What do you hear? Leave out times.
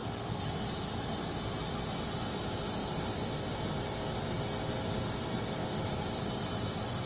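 Refrigeration condensing unit running during an R-404A refrigerant charge: a steady rushing noise over a low, even hum.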